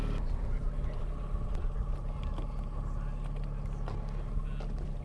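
Fishing boat's motor running steadily at trolling speed, a constant low hum with a few faint ticks over it.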